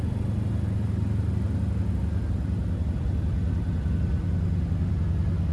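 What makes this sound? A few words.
airplane engine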